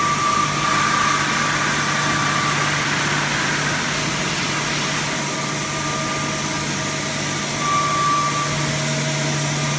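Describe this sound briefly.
Steady electrical and mechanical hum of a powered-up Okuma vertical machining center.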